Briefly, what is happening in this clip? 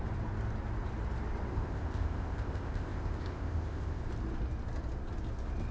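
City bus driving, heard from inside: a steady low engine and drivetrain drone over road noise, with a few light clicks and rattles.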